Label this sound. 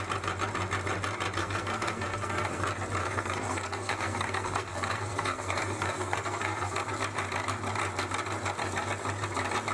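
meat grinder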